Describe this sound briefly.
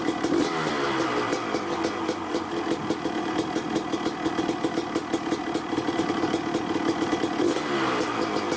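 1995 Honda CR250's single-cylinder two-stroke engine running at a fast, crackling idle, still warming up after a cold start. Several short throttle blips lift the revs, and each one falls back to idle.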